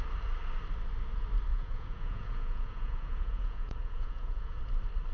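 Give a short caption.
Wind rushing over a chest-mounted action camera's microphone, with road and tyre noise from a moving electric scooter.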